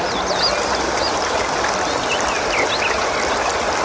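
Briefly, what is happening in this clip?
Water running and gurgling steadily, like a small stream.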